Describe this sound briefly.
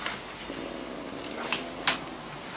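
Paper sticky notes rustling and crinkling as they are handled on a person's face, with several sharp clicks.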